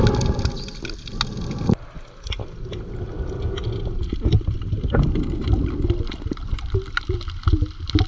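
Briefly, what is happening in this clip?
Water sloshing and gurgling close to the microphone.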